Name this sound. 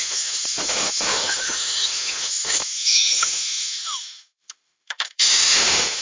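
cut-off tool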